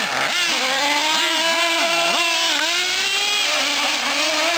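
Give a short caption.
Small nitro engines of Team Associated SC8 1/8-scale radio-controlled short course trucks revving up and dropping back over and over as the drivers throttle on and off, two or more engine notes rising and falling over one another.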